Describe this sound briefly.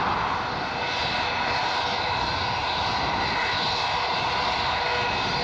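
Airliner engines running steadily, a whine of several held tones over a rumble, with gusty wind buffeting the microphone.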